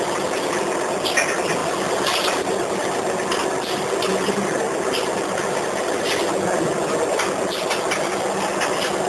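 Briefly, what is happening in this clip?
Chips pouch packing machine running steadily, a continuous mechanical hum with sharp clicks at uneven intervals.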